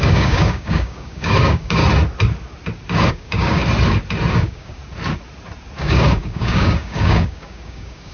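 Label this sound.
handling noise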